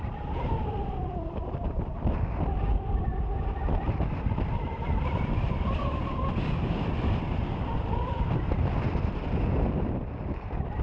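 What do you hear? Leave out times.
Airflow of paraglider flight buffeting the harness camera's microphone: a loud, gusting rush of wind noise.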